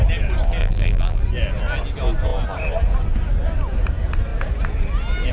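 Football umpire's whistle, one short blast right at the start and a shorter one about two and a half seconds in, among shouting from players and spectators over a steady low rumble.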